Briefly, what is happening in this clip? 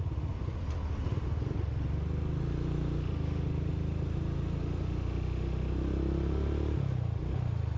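Motorcycle engine running while riding, its revs rising and falling, with several brief dips in pitch.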